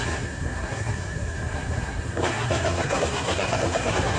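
Soft, scratchy rubbing of a colouring utensil stroked back and forth on a paper colouring page, louder in the second half, over a low steady hum.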